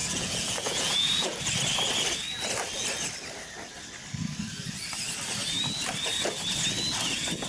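Radio-controlled monster trucks racing on dirt: their motors and gears whine high, rising in short sweeps again and again as they accelerate. Frequent sharp knocks and thumps come from the trucks bouncing over the dirt and ramps.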